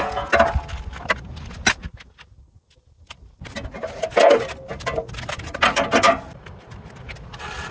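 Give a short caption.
Ratchet tie-down straps being handled and tightened on a motorcycle carrier.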